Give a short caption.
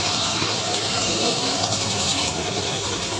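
Engine of a homemade cart-mounted sawmill running steadily.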